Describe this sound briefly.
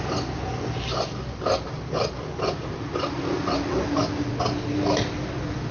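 Tailor's scissors cutting through cotton lining cloth.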